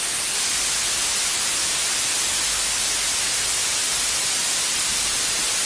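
Loud, steady white-noise static hiss that cuts in abruptly and drowns out everything else, strongest in the high treble.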